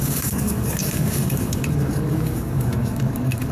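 Scattered light metallic clicks, more of them near the end, from a socket wrench working the 8 mm hold-down bolt of a crankshaft position sensor on a Maxxforce DT bell housing. A steady low hum runs underneath.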